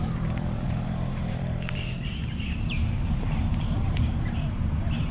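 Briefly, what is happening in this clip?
Insects chirping in an even, repeating pulse over outdoor ambience, with a few faint clicks.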